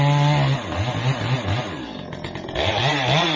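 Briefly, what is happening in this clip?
Chainsaw with a freshly sharpened chain, revved up and down several times.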